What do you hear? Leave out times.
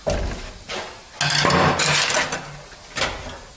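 Metal clanks and knocks from handling the parts of a bench drill press.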